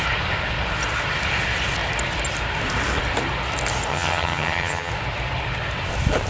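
Airbus A380's four turbofan engines running at low thrust as the jet rolls along the runway after landing: a steady, even rumble and hiss.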